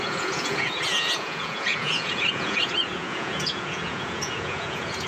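Caged birds chirping: many short chirps and quick whistles, thickest in the first half and thinning toward the end, over a steady hiss of background noise.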